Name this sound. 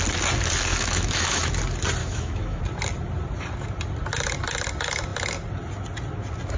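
plastic packaging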